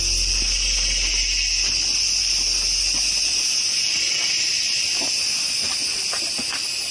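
Steady chorus of rainforest insects, a dense high-pitched buzz that holds without a break.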